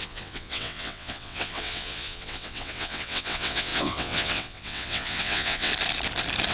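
Clear plastic zip-top bag crinkling as it is handled and shaken to empty bouillon powder into a pot of water, pausing briefly about four seconds in.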